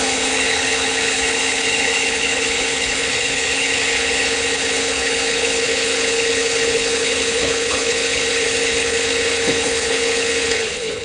Sound effects > Objects / House appliances
MACHAppl-Samsung Galaxy Smartphone, CU Drink Master, Turn On, Run at Low Speed, Turn Off Nicholas Judy TDC
A Hamilton Breach drink master turning on, running at low speed and turning off.